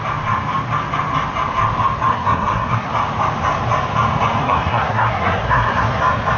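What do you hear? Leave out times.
A model steam locomotive and coaches running along the track past the camera: a steady motor whine with the rattle of wheels on the rails, growing louder as the train nears.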